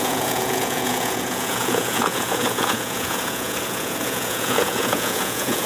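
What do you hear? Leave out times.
Shark Navigator upright vacuum running on carpet, its brushroll picking up a thick layer of beads, buttons, sequins and grit. The debris crunches and clicks as it rattles up into the dust cup over a steady motor hum.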